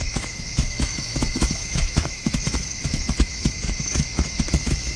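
Hoofbeats of gemsbok (oryx) walking on dry ground: irregular soft knocks, several a second. A steady high-pitched ringing, like night insects, runs behind them.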